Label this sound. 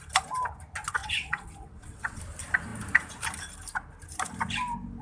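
rooster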